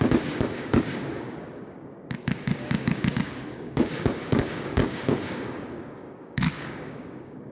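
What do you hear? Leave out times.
A 309-shot consumer firework cake (Corona Liquidator) firing.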